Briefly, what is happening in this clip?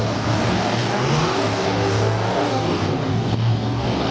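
Bigfoot "Bessie" monster truck's engine running loud in an indoor arena, revving repeatedly so its pitch rises and falls as the truck drives across the dirt floor.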